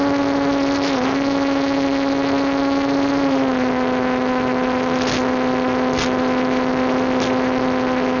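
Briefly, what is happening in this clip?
Electric motor and pusher propeller of a Multiplex EasyStar RC plane, heard from on board as a steady buzzing whine.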